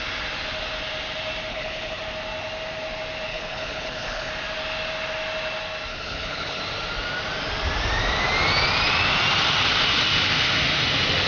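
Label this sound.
jet engine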